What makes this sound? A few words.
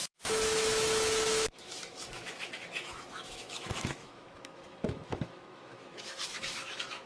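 toothbrush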